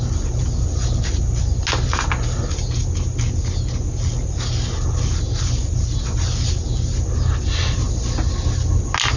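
Light scratching of a paintbrush working paint onto a cork decoy, with two sharp clicks, one about one and a half seconds in and a louder one near the end.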